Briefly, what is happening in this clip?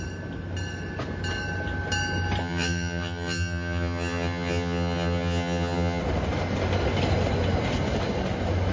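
MBTA Commuter Rail push-pull train approaching and passing close, its diesel locomotive pushing at the rear.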